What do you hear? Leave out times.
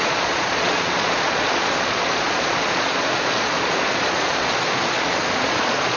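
Steady, even rushing hiss with no clicks, knocks or rhythm.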